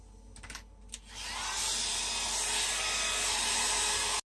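A few clicks, then a Conair hair dryer spins up and blows steadily over wet alcohol ink on the paper, cutting off suddenly near the end.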